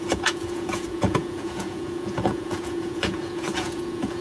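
Scattered light clicks and knocks, about half a dozen, from the e-bike battery pack's casing being worked at by hand, over a steady low hum.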